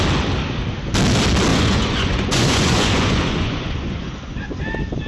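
Ship's cannons firing blank charges: the tail of one blast, then two more heavy booms, about a second in and halfway through. Each is loud enough to overload the recording, and the rumble fades away over the last couple of seconds.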